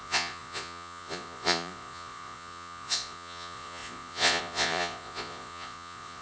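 Irregular sharp metal clicks and taps from a hand tool working on the metal parts of a band saw being dismantled, with a short cluster of clicks around four and a half seconds in. A faint steady high hum runs underneath.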